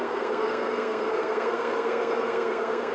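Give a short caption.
Electric stand mixer running steadily, its paddle attachment beating cookie batter in a glass bowl.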